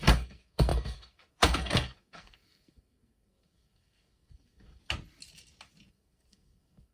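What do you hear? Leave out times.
Plastic storage boxes handled and set down.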